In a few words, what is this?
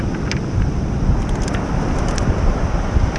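ocean surf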